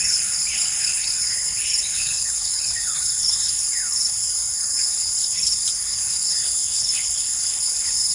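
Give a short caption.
A steady, high-pitched chorus of insects.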